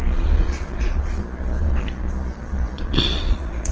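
Several cats eating cooked bone-in chicken from a shared bowl: faint chewing with a few small clicks.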